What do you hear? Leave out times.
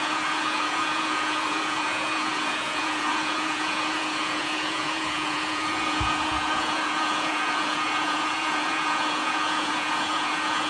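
Handheld heat gun blowing steadily, its motor giving a constant hum, as it heat-shrinks a plastic bottle tight around a lithium-ion battery pack.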